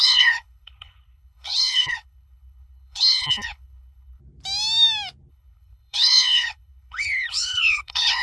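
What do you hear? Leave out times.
A cat's meow played as a recording to call a cat.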